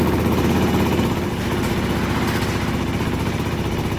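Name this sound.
motorcycle engine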